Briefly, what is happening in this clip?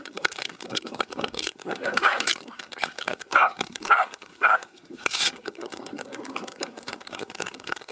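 Dog barking in short bursts, several barks at a time in about five groups, over constant rustling and knocking from fur brushing against a camera harness on a running dog.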